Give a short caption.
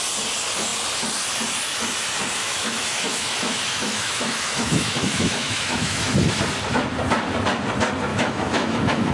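LMS Princess Coronation Class Pacific 46233 Duchess of Sutherland, a four-cylinder steam locomotive, working a train past: a loud, steady steam hiss over a rapid beat of exhaust.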